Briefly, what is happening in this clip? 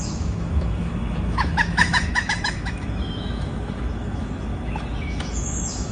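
Pileated woodpecker calling.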